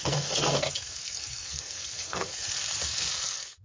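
Okra masala sizzling as it fries in a pan, with a spoon stirring and scraping through it twice. The sizzle cuts off suddenly near the end.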